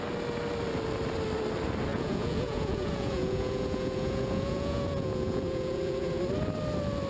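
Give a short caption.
Vortex 230 Mojo FPV racing quadcopter's brushless motors and propellers whining steadily in flight.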